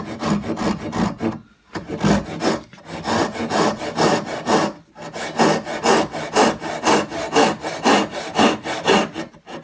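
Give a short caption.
Japanese pull saw ripping down the grain of a softwood block held in a vise.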